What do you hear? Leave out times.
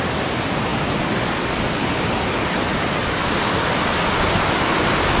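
Mountain stream rushing over rocks: a steady hiss of water that swells for a while.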